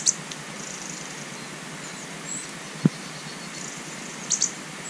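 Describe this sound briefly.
Small songbirds calling.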